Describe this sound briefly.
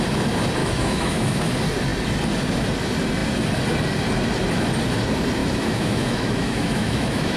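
A train passing close by: a steady, loud rumble of railcars running over the track.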